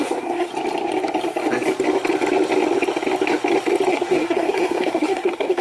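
Black & Decker drip coffee maker gurgling and bubbling steadily as its heater pushes water up to the brew basket, the sign that it is filling properly again now that the clog is cleared. A single knock right at the start.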